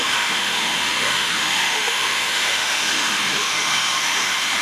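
Steady hiss of escaping steam from a standing steam locomotive.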